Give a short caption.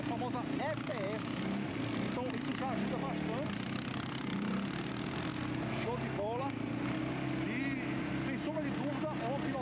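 CFMoto CForce 520 ATV's single-cylinder engine running steadily as the quad is ridden along a dirt trail, heard from the rider's seat.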